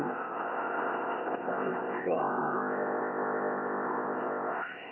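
Yaesu FTDX101MP transceiver receiving 160-metre sideband: dense static and band noise, limited by its 3 kHz receive filter, as the dial is tuned between stations. Short pitch glides come as the tuning passes signals, about two seconds in and again near the end.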